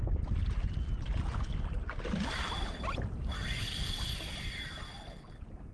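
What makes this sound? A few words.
wind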